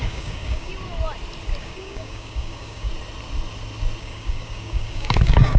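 Rumbling handling and wind noise on a body-worn camera's microphone while a baitcasting rod is worked, with a steady low hum from about two seconds in. Near the end comes a cluster of heavy thumps as a fish strikes and the rod is jerked up to set the hook.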